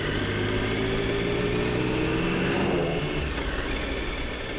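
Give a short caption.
Onboard engine of a vehicle on the road, running steadily under heavy wind rush.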